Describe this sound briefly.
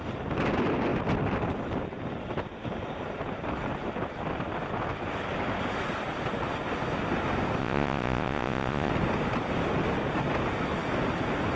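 Pune–Delhi Duranto Express running at high speed, heard from an open coach door: a loud steady rush of wheels on rails with wind buffeting the microphone.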